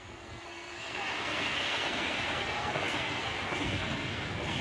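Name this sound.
freight train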